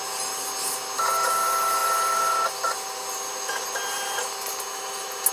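CNC router's stepper motors whining as the gantry is jogged from a handheld pendant to line the spindle's pointed tool up over a centre mark. A steady high whine starts about half a second in and lasts about a second and a half, followed by a few short blips of movement over a constant low hum.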